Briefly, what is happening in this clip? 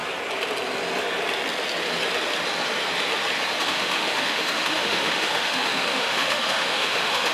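OO gauge model train of blue-and-grey coaches running past on the track.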